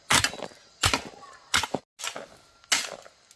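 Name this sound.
hand tool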